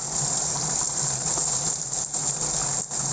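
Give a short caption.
Half-cooked chicken pieces frying in hot oil in a wok: a steady sizzle.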